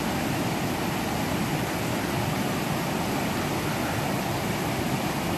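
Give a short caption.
Fast snowmelt creek cascading over rocks in whitewater: a steady, unbroken rush of water.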